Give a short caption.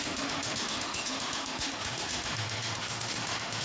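Fairground ride's cars running along an elevated metal track, with a rapid, even clatter over a low steady hum.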